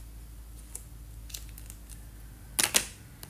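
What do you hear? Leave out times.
Felt-tip marker scratching and rubbing on paper while colouring, with a few sharp plastic clicks from markers being handled.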